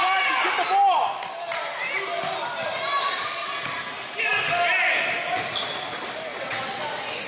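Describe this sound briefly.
A youth basketball game in a large, echoing gym: a basketball bouncing on the hardwood court under a constant babble of voices from spectators and players.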